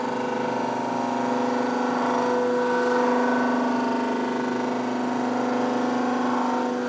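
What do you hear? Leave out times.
Deck-surfacing machine cutting the deck face of an LS2 V8 cylinder block.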